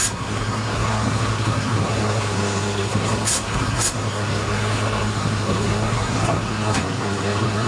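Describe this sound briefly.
Garbage truck's diesel engine running steadily, heard from inside the cab, while the Curotto Can's automated arm lifts and dumps a cart. Several short sharp clatters and hisses come through.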